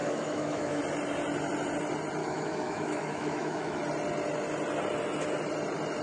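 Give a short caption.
Heavy diesel engine running steadily at constant speed, with a mechanical clatter over its drone.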